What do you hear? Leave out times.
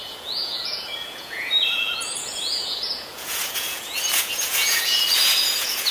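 Small birds chirping over and over in short rising and falling notes, with a steady outdoor background hiss.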